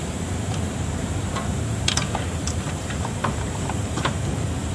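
Scattered light clicks and taps as a plastic radiator cooling fan is fitted by hand onto its electric fan motor, the sharpest about two seconds in, over a low steady hiss.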